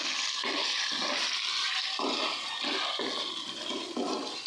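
Chicken pieces in masala sizzling in a metal karahi as a spatula stirs them and scrapes the pan a few times. The sizzle fades gradually.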